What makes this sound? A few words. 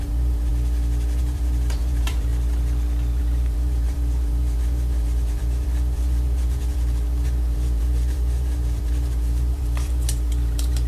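pencil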